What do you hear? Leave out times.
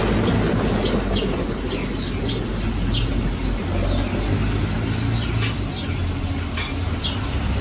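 Panasonic top-load inverter washing machine's tub turning with a wet load and coasting down.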